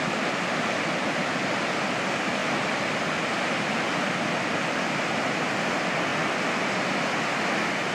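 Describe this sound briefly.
Niagara River whitewater rapids running fast through the narrow gorge, big standing waves breaking: a steady, unbroken rush of white water.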